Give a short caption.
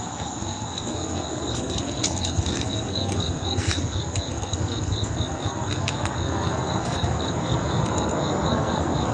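Insects calling: a steady high-pitched hum throughout.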